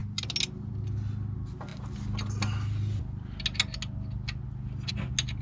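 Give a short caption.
Hand tools working the bolts out of a Land Cruiser HJ61 water pump housing: irregular metallic clicks and clinks of wrench and bolts, over a steady low hum.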